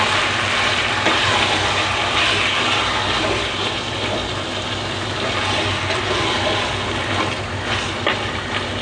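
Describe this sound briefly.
Marinated beef sizzling in hot oil. It starts suddenly as the meat goes into the pot and eases slowly, while a wooden spoon stirs it and now and then clicks against the pot.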